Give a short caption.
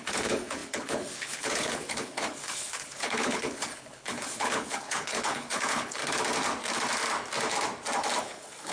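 Rubber flexible pipe coupling and its steel band clamp being handled and worked onto a PVC pipe close to the microphone.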